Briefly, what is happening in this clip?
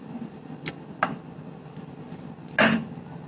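A metal spoon clicking and tapping against a glass bowl while freshly churned butter is gathered and pressed.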